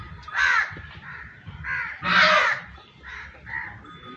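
Crows cawing: several harsh caws, the loudest about half a second in and around two and a half seconds in, with fainter ones between.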